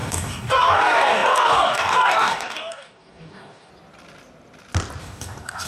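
A table tennis ball is struck twice in quick succession, then a player shouts loudly for about two seconds with the pitch rising and falling, as the point is won. After a quiet stretch there is a single sharp crack of the ball near the end.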